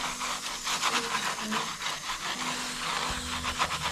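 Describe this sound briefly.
Spatula working a paratha on a hot tawa as ghee is spread on it.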